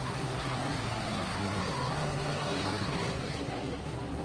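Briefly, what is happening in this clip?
Heavy diesel engines running. First comes the steady hum of a Tadano TR-500M rough-terrain crane's engine.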